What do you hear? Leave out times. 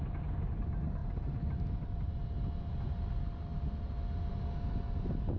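Curtiss P-40 Warhawk's V-12 engine running at low power as the fighter taxis, heard from the cockpit as a steady low rumble.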